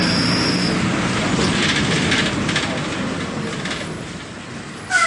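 Volkswagen 17.230 OD city bus's diesel engine running while the bus is under way, a steady rumble that dies down over the last couple of seconds. A brief sharp noise comes near the end.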